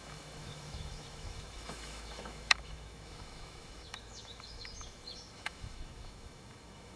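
Honey bees humming over an open hive just given smoke, against a steady outdoor background. A sharp click about two and a half seconds in, a few lighter clicks after it, and some short high bird chirps near the middle.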